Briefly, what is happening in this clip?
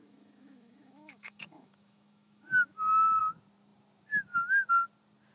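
A person whistling short, clear notes in quick runs of two to four.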